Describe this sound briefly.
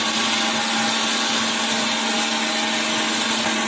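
Surface grinder running steadily, its wheel grinding the face of a worn hydraulic gear pump housing under flooding coolant, with a constant hum and a dense hiss. The pump face is being resurfaced to cure its leaking and loss of pressure.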